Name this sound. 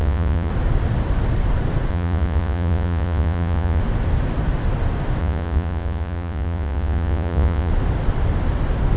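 waterfall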